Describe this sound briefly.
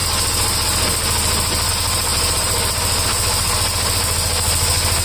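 Gravely garden tractor engine running steadily, shortly after a cold start following a month unused.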